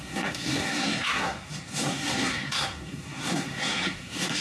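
Kitchen knives cutting bell peppers into strips on plastic chopping mats: soft, irregular cutting strokes, roughly one a second.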